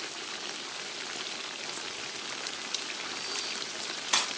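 Close-miked chewing and mouth noises while eating, a faint crackly hiss with scattered small clicks and one sharper click near the end.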